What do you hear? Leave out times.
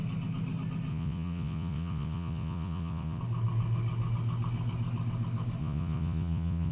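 Lifted square-body Chevrolet pickup's engine running as the truck crawls off-road through a deep rut. The throttle is opened in bursts.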